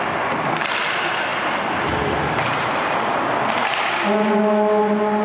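Ice hockey play: skates scraping on the ice, with sharp cracks of sticks or puck about half a second in and again about three and a half seconds in. Near the end a low, steady horn sounds for about a second and a half.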